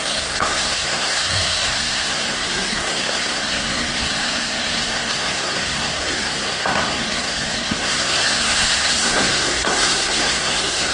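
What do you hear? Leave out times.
Chopped onions, tomatoes, mint and coriander sizzling in oil in a clay kadai while a wooden spatula stirs them, scraping and knocking lightly on the pot a few times.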